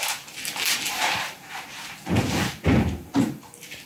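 A few soft knocks and bumps, spaced irregularly, the loudest near the end.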